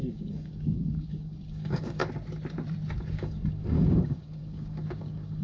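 Steady low hum of a fishing boat's engine running at idle, with a few sharp clicks about one and a half seconds in and a brief louder knock about three and a half seconds in.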